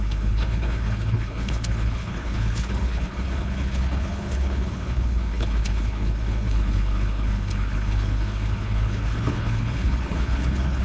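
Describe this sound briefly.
Land Rover 90 driving slowly along a rutted muddy track, heard from inside the cab: a steady low engine drone that swells and eases with the throttle. Scattered rattles and clicks come from the bodywork and loose items as it goes over the ruts.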